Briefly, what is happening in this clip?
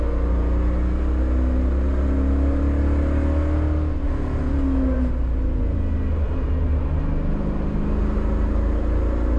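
Chevrolet Caprice 9C1's 5.7-litre LT1 V8 at track pace, heard from inside the stripped cabin. The engine note repeatedly climbs under acceleration and drops away under braking into the corners.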